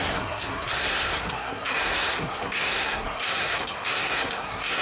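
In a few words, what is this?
wood lathe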